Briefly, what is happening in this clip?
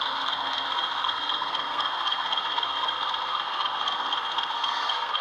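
DCC sound decoder in a Bachmann Class 20/3 model locomotive playing the Class 20's English Electric diesel engine running steadily under way, with a steady high whistle over the engine noise. It sounds thin, with no bass, as it comes through the model's small built-in speakers.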